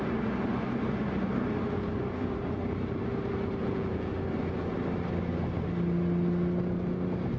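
A car's engine running hard, heard from inside the cabin. It holds a steady note that sinks slowly in pitch and turns lower and a little louder about six seconds in.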